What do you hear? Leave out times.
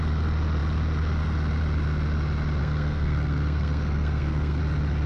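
Small high-wing plane's engine and propeller droning steadily in cruise, heard from inside the cabin.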